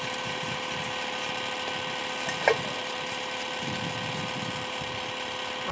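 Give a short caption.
Kitchen knife cutting dried fish on a wooden board.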